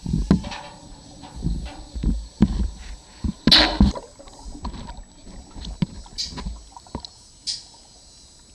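Sound picked up by an underwater camera while submerged: muffled knocks, clicks and water sloshing against the housing, with a louder sloshing rush about three and a half seconds in.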